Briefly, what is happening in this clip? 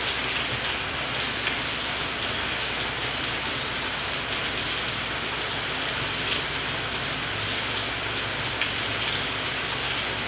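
Steady rain falling on garden plants and leaves: a continuous even hiss with scattered drops ticking.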